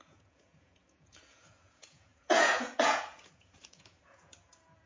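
A person coughing twice in quick succession, about half a second apart, a little past the middle.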